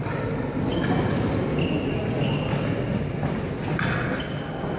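Steel épée blades clashing: several sharp metallic clinks with brief ringing, a cluster in the first second or so and another about four seconds in.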